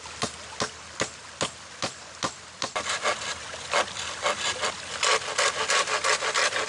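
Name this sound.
hand saw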